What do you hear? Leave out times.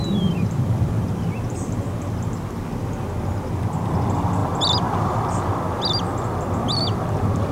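Birds calling across open water: a scatter of short high chirps.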